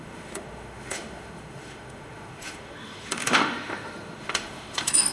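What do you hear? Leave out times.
Small metal clicks and clinks from hand tools and steel parts of a Scania EUI unit injector being worked on.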